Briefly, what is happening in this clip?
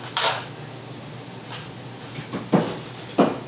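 A few scattered knocks and clicks of tools and hardware being handled and set down.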